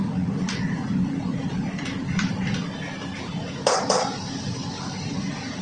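Metal ladle striking a wok during stir-frying: a few light taps, then two loud clangs about four seconds in, over a steady low rumble.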